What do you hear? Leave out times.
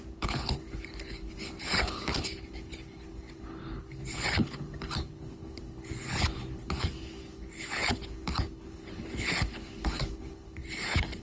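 Pokémon trading cards sliding against one another as a pack is flipped through one card at a time.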